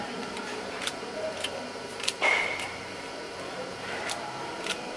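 Baseball cards being handled and sorted on a counter: scattered soft clicks and ticks of cards being flicked and set down, with a brief rustle about two and a half seconds in.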